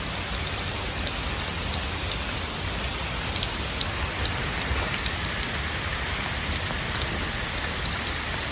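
Steady rain falling on a wet rock slab and the trees around it: an even hiss with scattered sharp taps of single drops.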